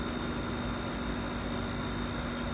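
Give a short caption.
Steady machine hum with a constant low tone and a faint high whine.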